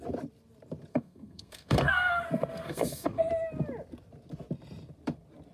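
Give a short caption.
Sharp clicks and knocks of plastic wrestling action figures being handled and knocked together, with a boy's drawn-out vocal noises.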